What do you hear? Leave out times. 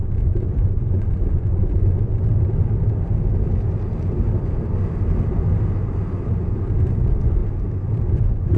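Car driving along a road: a steady low rumble of tyres and engine.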